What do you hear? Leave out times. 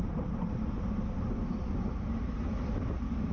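Wind rush and road noise on a bike-mounted camera's microphone riding at racing speed in a bunch of road bikes.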